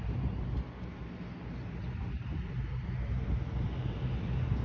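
Diesel engine of a custom Peterbilt 359 semi truck pulling a loaded trailer: a steady low drone that slowly grows louder after about half a second in as the truck approaches. Wind rumbles on the microphone.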